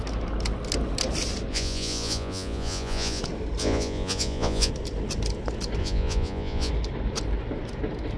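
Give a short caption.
Trout flopping in a landing net on the bank.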